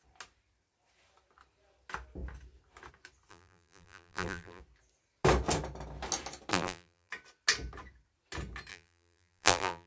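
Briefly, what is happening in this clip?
Irregular knocks, clicks and plastic clatter of hands working on a chainsaw: its plastic top cover being fitted onto the saw body and handled on the workbench.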